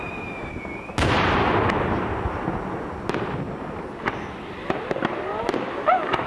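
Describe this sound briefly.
Daytime fireworks display.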